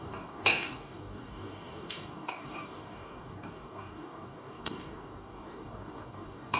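Metal spoon clinking against a ceramic plate while eating: one sharp, ringing clink about half a second in, then a few lighter clinks and taps.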